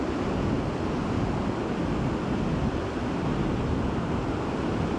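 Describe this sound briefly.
Merced River whitewater rushing down a granite cascade above Vernal Fall, swollen with snowmelt: a loud, steady rush of water.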